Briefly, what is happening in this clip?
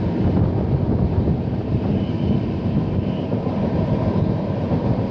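Indian Railways train running along the track, heard from on board: a steady, loud rumble of wheels on the rails.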